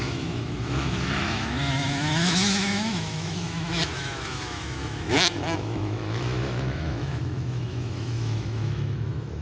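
Several motocross dirt bikes riding the track, their engines revving up and down through the gears. One bike gives a sharp, loud rev about five seconds in.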